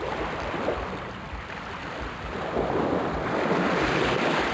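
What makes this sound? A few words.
waves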